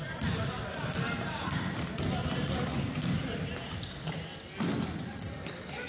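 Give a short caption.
Basketball game sounds in an echoing gym: a ball bouncing on the hardwood court as it is dribbled, under indistinct shouts and chatter from players and spectators.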